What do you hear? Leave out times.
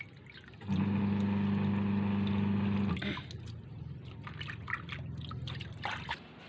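Washing machine motor running.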